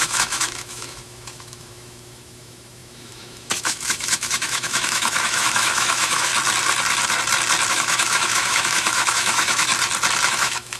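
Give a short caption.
Wet shaving brush whisking shaving cream round a lather bowl.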